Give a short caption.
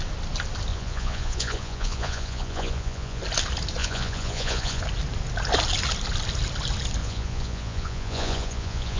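Water splashing and trickling in a series of short, irregular splashes and drips.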